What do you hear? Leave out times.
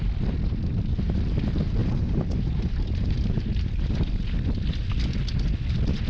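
Wind buffeting the microphone of a helmet-mounted camera on a mountain bike descending dirt singletrack, a loud steady rumble with scattered clicks and knocks from the bike over rough ground.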